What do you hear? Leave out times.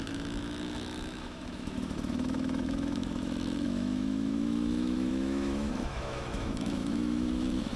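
Dirt bike engine running under load on a trail, its pitch climbing through several rising pulls, about four of them, with the throttle easing off in between.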